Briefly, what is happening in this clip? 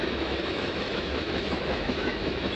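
Coal hopper cars of a freight train rolling past, their steel wheels running on the rails in a steady rumble.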